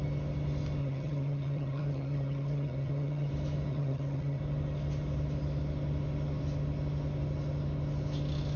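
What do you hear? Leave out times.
A MAN Lion's City city bus's diesel engine heard from inside the passenger cabin.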